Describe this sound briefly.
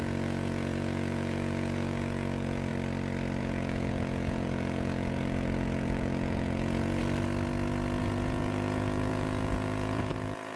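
GY6 150cc single-cylinder four-stroke scooter engine with a straight-pipe exhaust, running under way.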